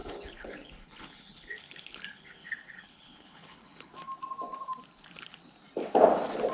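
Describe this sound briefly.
Tūī calling at close range.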